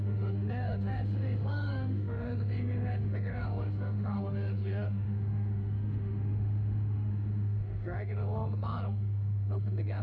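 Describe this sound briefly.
Yamaha 90 hp outboard motor running steadily with the boat under way: a constant low drone.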